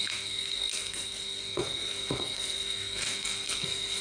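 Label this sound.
cardboard box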